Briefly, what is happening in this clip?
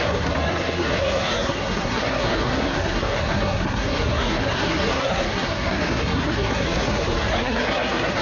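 Norfolk Southern double-stack intermodal freight train rolling past: a steady rumble of wheels on rail with the clickety-clack of the cars and a faint thin tone running through it.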